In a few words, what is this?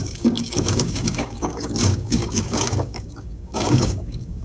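water splash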